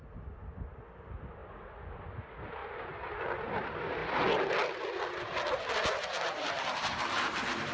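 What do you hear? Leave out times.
Military fighter jets flying low overhead, one after another.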